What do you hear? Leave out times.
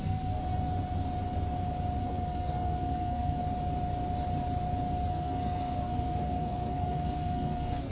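Inside a MAN 18.220LF single-deck bus.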